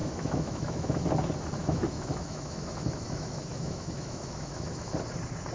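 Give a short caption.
Heard from inside a Citroën Saxo on a gravel track: the engine's steady hum under the crunch and popping of tyres on loose stones, with many short knocks and rattles.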